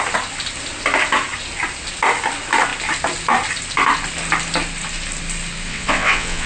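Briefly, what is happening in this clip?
Sliced onion and minced garlic sizzling in oil in a wok.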